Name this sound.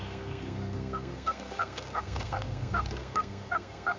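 turkey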